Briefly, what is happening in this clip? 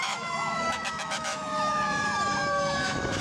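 Several fire trucks' sirens sounding at once.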